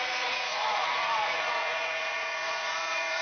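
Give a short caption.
Several snowmobile engines running at high revs while the sleds skim across open water, their pitch wavering and gliding up and down as they pass.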